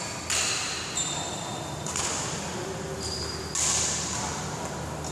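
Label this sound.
badminton racket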